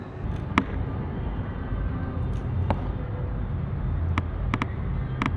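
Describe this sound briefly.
Archers shooting wooden recurve bows: a string of about seven sharp, irregularly spaced snaps from arrows being loosed and striking the target, over a steady low background noise.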